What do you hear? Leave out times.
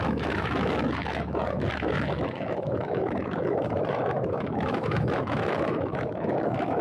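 Steady wind rush over the microphone of a moving motorcycle, with its engine and road noise underneath.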